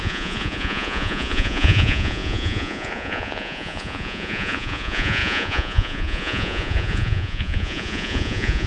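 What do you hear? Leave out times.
Mountain bike rolling down a frozen trail: tyre noise and the bike rattling over bumps, with wind rushing over the chest-mounted action camera's microphone.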